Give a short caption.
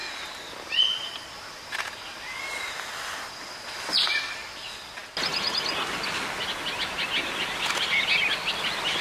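Forest ambience of insects buzzing and chirring, with a high steady whine that comes and goes. A few sharp chips or clicks stand out.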